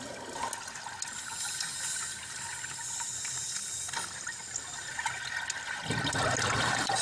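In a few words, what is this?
scuba bubbles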